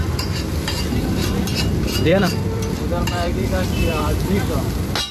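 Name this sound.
spatula on griddle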